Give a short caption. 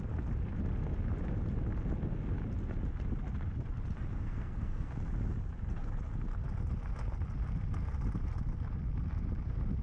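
Heavy wind buffeting on the microphone of a camera riding on a mountain bike descending fast, over the rumble of tyres on a loose gravel track.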